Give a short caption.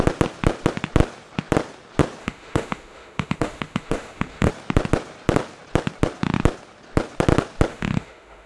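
Aerial fireworks of a professional display going off in rapid volleys: dozens of sharp bangs and pops in quick succession.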